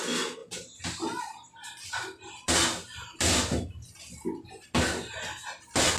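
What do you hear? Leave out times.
Boxing gloves striking a hanging heavy bag.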